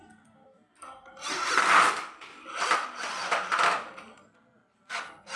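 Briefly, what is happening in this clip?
Cordless drill driving screws through a metal hinge into an aluminium door frame, in several loud short bursts.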